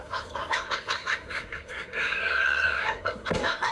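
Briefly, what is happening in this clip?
A person laughing in short stuttering bursts.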